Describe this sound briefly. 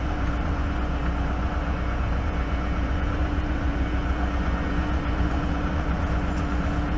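Diesel engines of asphalt paving machinery running steadily with a continuous low drone and a steady hum.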